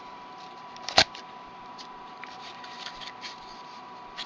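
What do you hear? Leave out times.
Threads being pulled into and out of the notches of a cardboard bracelet-braiding loom.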